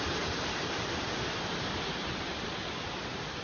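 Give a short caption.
Ocean surf: a steady rushing noise of breaking waves that slowly dies down.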